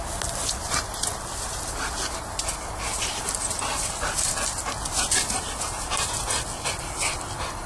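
Boxer dog panting in short breathy puffs, busiest from about three to seven seconds in, with two sharp clicks, one about half a second in and one about six seconds in.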